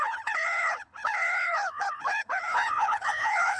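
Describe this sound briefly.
Canada goose call blown by hand in several fast runs of honks and clucks, with short pauses between the runs.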